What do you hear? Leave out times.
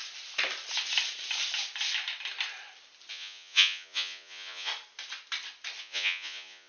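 Applicator working wet RedGard waterproofing membrane into the corners of cement board.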